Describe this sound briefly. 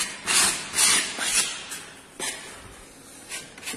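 Paint being rubbed and smeared across a painting board by hand.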